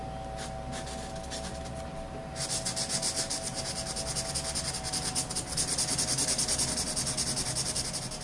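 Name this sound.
marker pen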